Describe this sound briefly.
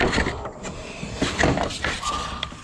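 Handling noise from a vehicle engine computer (PCM) being fitted into its mounting bracket by hand: scattered clicks, knocks and scrapes of the module and bracket.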